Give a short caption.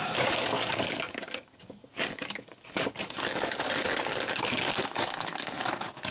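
Hands rummaging and handling crinkly plastic.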